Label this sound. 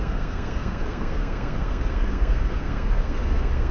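room noise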